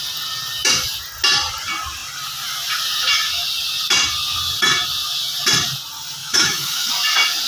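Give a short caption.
Steady sizzling hiss of workshop noise.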